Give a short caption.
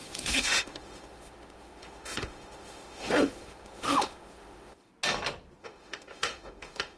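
Kitchen knife work.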